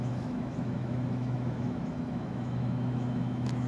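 Double-deck electric train standing at the platform with its doors open, its onboard equipment giving a steady low hum with a faint high whine above it. A single short click sounds near the end.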